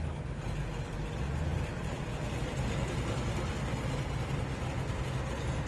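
Ford Falcon XW GS's engine idling with a steady low rumble as the car rolls slowly past.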